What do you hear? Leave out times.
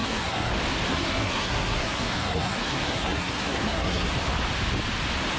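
Steady rush of river water pouring over a spillway, mixed with wind buffeting the microphone.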